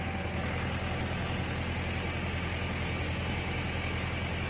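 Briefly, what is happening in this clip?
Mahindra Arjun Novo 605 DI-i tractor's four-cylinder diesel engine running steadily with a deep, even hum, heard close up from the driver's seat.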